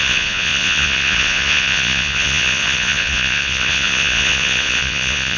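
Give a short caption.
Heavy wind noise buffeting a helmet-mounted camera at speed on a sport motorcycle, with the bike's engine running underneath.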